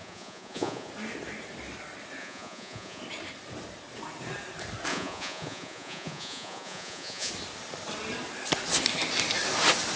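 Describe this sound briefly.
Kitchen clatter of dishes and cutlery: scattered light clicks and knocks that grow louder.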